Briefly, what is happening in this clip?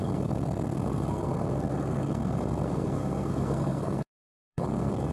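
Helicopter in flight heard from inside the cabin: a loud, steady drone of engine and rotor with a low hum and faint steady whines.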